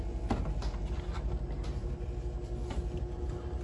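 Duck eggs being set into the plastic cups of an egg-turner tray in a foam incubator: a few light taps and clicks, the clearest about half a second in, over a steady hum.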